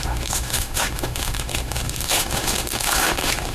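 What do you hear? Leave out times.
Plastic-foil trading card pack wrappers being torn open and crinkled by hand, in irregular bursts of crackling, with quieter handling of the cards between.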